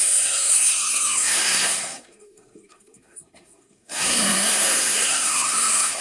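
Electric drill running in two bursts of about two seconds each, with a short pause between. In the second burst its whine sags in pitch and recovers, as it does when the bit bites under load.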